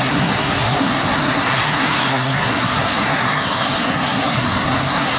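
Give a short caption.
Claas Jaguar self-propelled forage harvester chopping grass and blowing it through its spout into a trailer driven alongside by a tractor: a loud, steady engine drone under a wide rush of noise.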